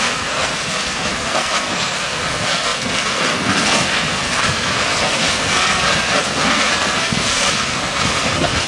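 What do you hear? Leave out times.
Lava fountaining and spattering on the Erta Ale lava lake: a continuous rushing, surf-like sound broken by irregular splashes, with wind buffeting the microphone.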